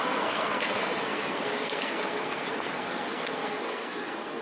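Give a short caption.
Steady outdoor background noise that fades slightly.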